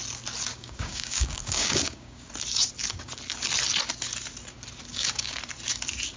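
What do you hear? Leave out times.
Hands rubbing and scratching across the stiff, dried fabric-paint surface of a canvas apron.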